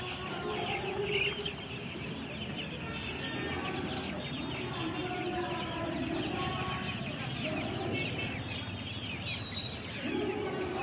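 Many caged chicks cheeping rapidly and continuously, with chickens clucking among them, over a steady background din.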